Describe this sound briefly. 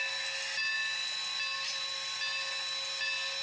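Norfolk & Western #475, a 4-8-0 steam locomotive, standing and hissing steam.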